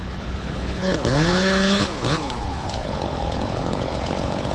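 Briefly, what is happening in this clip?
Two-stroke chainsaw idling between short revs of the throttle.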